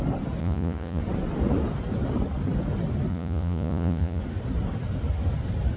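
Low, steady rumble of motorboat engines and wash, with wind on the microphone.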